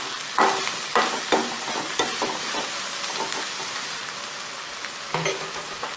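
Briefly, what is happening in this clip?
Chopped onions frying in oil in a kadai with a steady sizzle.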